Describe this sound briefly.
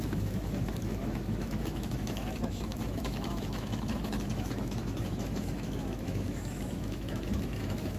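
Busy street ambience: passers-by talking, over a steady low hum.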